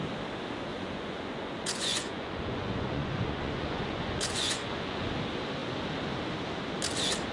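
A camera shutter clicking three times, about two and a half seconds apart, over a steady rush of breaking surf.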